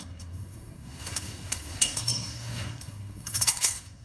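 Stainless steel parts of a kitchen press (murukku maker) clinking and knocking together as they are handled, several knocks leaving a short metallic ring. The sharpest knocks come about halfway through and in a quick cluster near the end.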